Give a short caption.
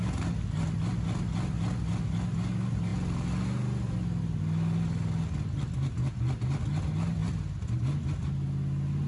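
1968 Ford Mustang Sprint Coupe cold-started on a jump pack.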